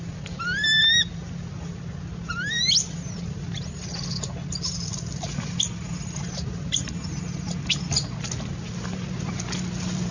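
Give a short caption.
Baby macaque calling again and again.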